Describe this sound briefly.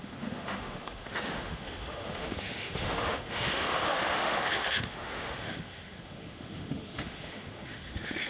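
Wind rushing over the microphone and edges scraping and hissing over packed snow while riding down a groomed slope.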